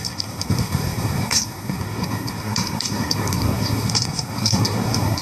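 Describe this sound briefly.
Newly lit paper-and-kindling fire in a stone fire pit crackling, with sharp pops scattered through it over a steady low rumble.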